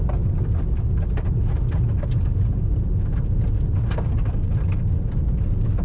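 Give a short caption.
Road noise heard inside a car's cabin on a gravel road: a steady low rumble from the tyres, with scattered ticks of loose stones striking the car.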